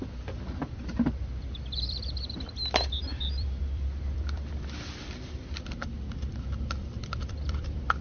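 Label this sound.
food chopper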